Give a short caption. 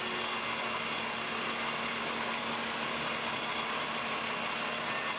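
A small electric motor or power tool running steadily: an even whir with a strong hiss and one steady low hum, no change in speed.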